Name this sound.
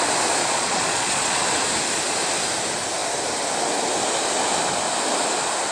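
ocean surf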